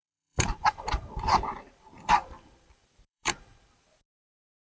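A handful of short, sharp taps and clicks at irregular intervals, about six in all, with quiet between them.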